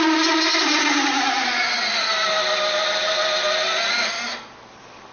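Servo of the Foxtech PIVOT automatic retractable landing gear whining as it swings the legs up, its pitch dropping slightly, then stopping abruptly near the end as the gear finishes retracting.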